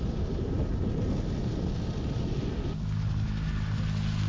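Rushing wind noise on the microphone during a bike ride. About three seconds in, a steady low motor hum joins it.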